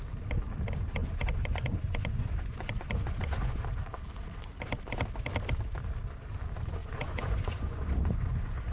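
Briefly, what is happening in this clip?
Wind buffeting the microphone with a heavy low rumble while riding an electric unicycle down a rocky dirt road, with frequent irregular clicks and rattles from the tyre and gear jolting over loose gravel and stones.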